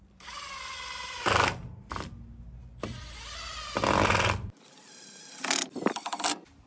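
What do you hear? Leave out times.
Hand ratchet PEX crimping tool working on copper crimp rings: a string of sharp metal clicks and clacks.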